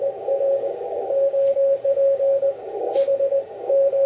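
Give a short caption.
Morse code (CW) from the other station coming through a ham radio transceiver: a single tone of about 600 Hz keyed in a steady run of dots and dashes, over a band of hiss around the tone.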